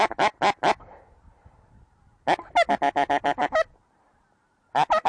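Goose call blown in three runs of short, rapid honks, about seven a second, to draw geese back in over the decoy spot.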